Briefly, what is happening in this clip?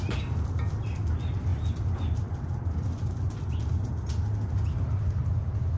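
Steady low outdoor rumble with scattered sharp clicks and taps from hands working food and a metal skewer, and a few short bird chirps.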